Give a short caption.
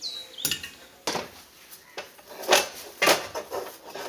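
Knocks, clicks and metallic clatter as a flat-screen TV with a metal mounting bracket is handled and hooked onto a metal wall plate. The sound comes in irregular bursts.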